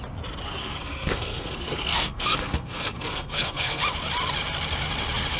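Axial SCX10 RC rock crawler working its way over rock close to the microphone: the electric drivetrain whirs, rising and falling with the throttle, while the tyres grind and scrape over the stone with many small clicks. The sound is loudest from about a second in.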